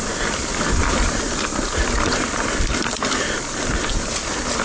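Ibis Ripley AF mountain bike ridden over a rooty dirt trail: tyres rolling over dirt and roots with low thumps from the bumps. The bike rattles in a cluster of sharp clicks and knocks about three seconds in.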